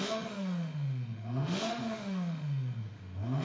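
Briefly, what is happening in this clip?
BMW E60 M5's V10 engine blipped repeatedly through its exhaust, about four revs, each rising and falling back to idle.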